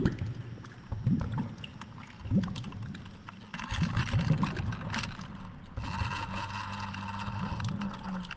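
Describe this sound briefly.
Muffled underwater sound heard through a GoPro's waterproof housing lowered on a line: irregular low surges and thumps as the water and line move the camera.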